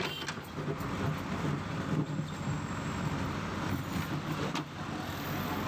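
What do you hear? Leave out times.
JCB backhoe's diesel engine running steadily under load while it digs a narrow trench in soil, with scattered knocks and scrapes from the bucket and earth.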